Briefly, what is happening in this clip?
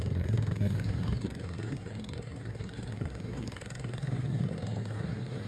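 A small boat engine running with one steady drone that sinks slightly in pitch, under a loud, uneven wind rumble on the microphone.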